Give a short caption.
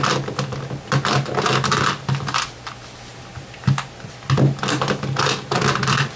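Plastic clicking and clacking of a Rex Cube's corners being turned quickly by hand, coming in rapid flurries of clicks with brief pauses between them.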